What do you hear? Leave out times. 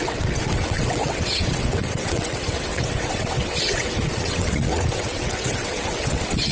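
Shallow rocky river running over and around boulders: an uneven low rush of water.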